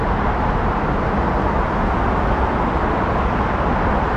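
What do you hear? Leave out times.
City street ambience: a steady wash of traffic noise, with the low hum of passing vehicle engines rising out of it several times.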